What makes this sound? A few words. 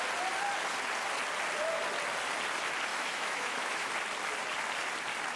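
audience applause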